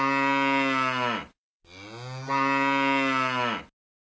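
Cow mooing twice: two long moos of about two seconds each, steady in pitch and tailing off at the end, with a short pause between them.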